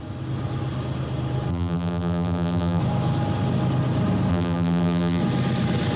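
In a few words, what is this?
freight train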